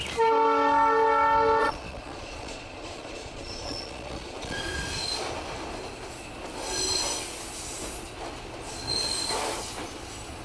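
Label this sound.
train horn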